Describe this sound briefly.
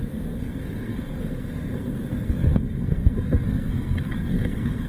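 Tide-pool water heard underwater: a steady low rumble of moving water, with a few faint clicks scattered through it.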